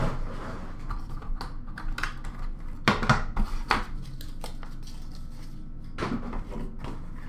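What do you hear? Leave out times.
Hands opening and handling a cardboard trading-card box on a glass counter: scattered sharp taps and clicks.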